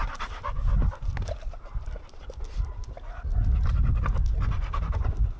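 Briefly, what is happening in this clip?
Dogs panting hard right at the microphone.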